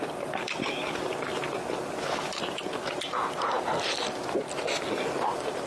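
A person chewing and biting into a thick hamburger: a dense run of small wet mouth clicks and crunches.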